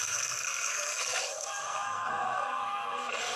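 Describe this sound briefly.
Radio-controlled hydraulic excavator working: the electric whine of its motors and hydraulic pump.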